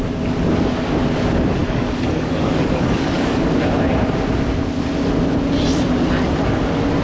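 Fishing boat's engine running steadily under way, with wind buffeting the microphone and water rushing along the hull.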